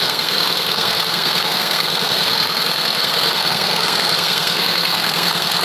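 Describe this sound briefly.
Stationary engine running steadily as it drives a belt-driven generator that powers a newly installed submersible well pump for its first test.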